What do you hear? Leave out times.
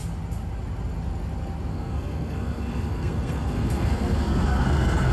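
Diesel freight locomotive running past under power.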